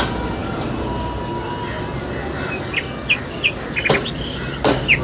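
Birds chirping: short, quick chirps in small runs about two and a half seconds in and again near the end, over a steady background hiss, with several sharp clicks that are the loudest sounds.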